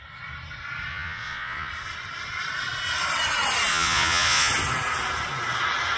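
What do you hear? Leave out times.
Radio-controlled model F-15 Eagle jet flying past.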